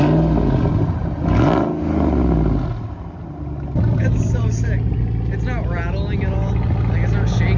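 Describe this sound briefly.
Dodge Ram 1500's 5.7 L Hemi V8 idling through a newly made bedside exit exhaust, just after its first start.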